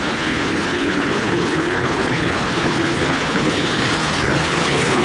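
Motocross motorcycle engines running steadily, a continuous mechanical drone that grows a little louder toward the end.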